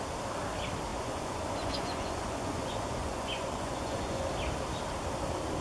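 Yellow-rumped warbler giving faint, short, high chip notes, about one a second, over a steady low background rumble.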